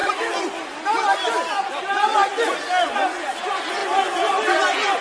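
Several men's voices talking over one another in a jumble of overlapping chatter, with no one voice standing out clearly.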